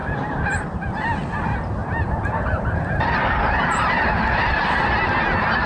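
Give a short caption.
Large flocks of migrating geese honking overhead.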